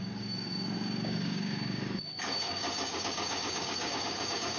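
JCB 3DX backhoe loader's diesel engine running, with a thin steady high-pitched tone over it. A single sharp knock about two and a half seconds in.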